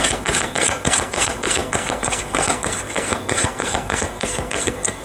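A deck of tarot cards being shuffled by hand: a quick, fairly even run of card flicks, about seven a second, that stops shortly before the end.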